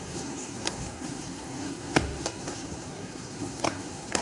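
Clay-mixed bubble slime being squished and folded by hand, with about six sharp pops as air pockets in it burst, over a steady background hiss.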